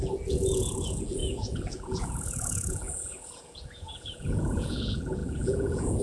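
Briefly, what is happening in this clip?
Natural bush ambience: many small birds chirping and insects calling.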